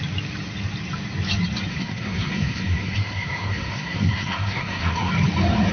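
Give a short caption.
Peanut rempeyek batter frying in hot palm oil in an aluminium wok.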